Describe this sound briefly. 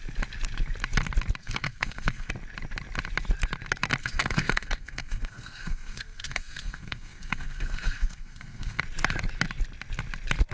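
Mountain bike riding fast down rocky dirt singletrack: tyres crunching and the bike rattling, with many sharp knocks from rocks and bumps over a low rumble.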